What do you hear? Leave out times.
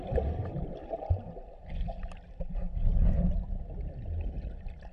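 Water sloshing and gurgling, muffled as heard by a camera held underwater, with two louder rushes of bubbles or splashing.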